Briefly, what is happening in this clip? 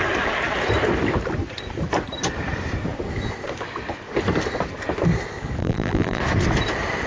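Sea water lapping against a small boat's hull, with wind buffeting the microphone in uneven gusts and a few small handling clicks.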